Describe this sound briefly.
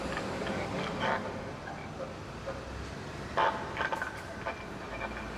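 Free improvisation on violin, cello and guitars.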